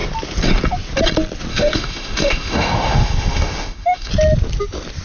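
A long-handled metal digging tool stabbing into soil about twice a second, then a scraping rush of dirt. Short beeps from a metal detector follow near the end.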